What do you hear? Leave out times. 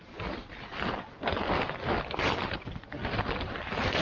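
Tent fabric rustling and scraping in irregular bursts as the tent's door is being fitted.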